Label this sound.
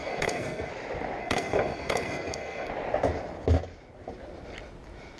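gunshots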